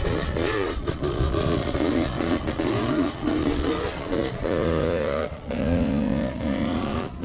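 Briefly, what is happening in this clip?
Honda CR500 two-stroke single-cylinder dirt-bike engine revving hard in repeated rising sweeps as it accelerates through the gears.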